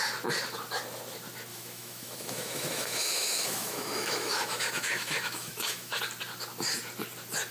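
Schnauzer panting and snuffling as it play-fights with a kitten, with soft scuffles and rustles against a fleece blanket. A longer breathy huff comes about three seconds in.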